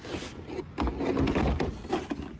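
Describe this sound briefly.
Hard plastic torque wrench case being shut and handled in a tool box drawer: a couple of sharp clicks.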